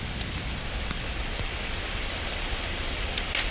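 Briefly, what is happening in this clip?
Wood log fire burning with a steady rush and irregular sharp crackles and pops.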